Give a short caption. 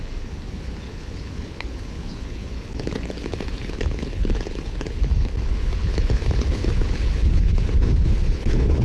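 Steady rain falling on pavement, with scattered ticks of individual drops.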